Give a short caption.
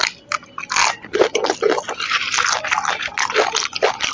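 Close-miked crunching and chewing of crisp golgappa (panipuri) puri shells, a dense run of sharp irregular cracks and crackles with brief pauses between mouthfuls.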